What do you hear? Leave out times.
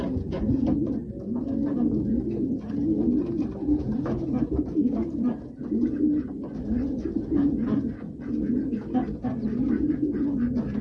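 Breeding pigeons cooing nonstop, several birds overlapping in repeated rising-and-falling coos, with scattered light taps in the background.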